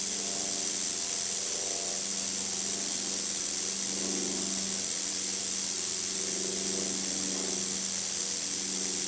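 Timber rattlesnake rattling its tail nonstop: a steady, even buzz that does not let up. It is the defensive warning rattle of a frightened snake.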